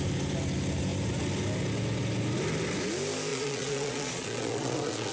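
Two 1964 Mopar drag-racing V8s running loud and rough at the starting line. About two and a half seconds in they launch at full throttle, and the engine note climbs sharply, then holds high as the cars pull away.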